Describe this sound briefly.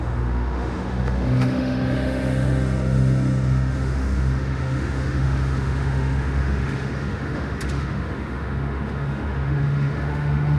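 Street traffic.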